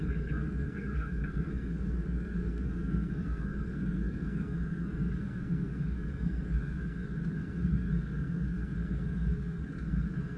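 Cockpit noise of a Gulfstream G550 business jet rolling out on the runway after landing and slowing to turn off: a steady low rumble from the idling engines, airflow and wheels, with a thin steady hum above it.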